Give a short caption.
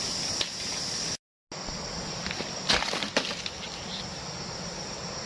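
Steady high-pitched drone of jungle insects, with scattered sharp knocks, snaps and rustles as sago palm frond stalks are cut and handled.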